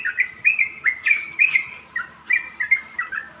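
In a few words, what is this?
bulbul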